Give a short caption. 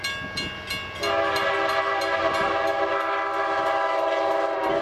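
Amtrak Vermonter passenger train with a GE Genesis P42DC locomotive approaching and passing. Its horn sounds a chord in two long blasts.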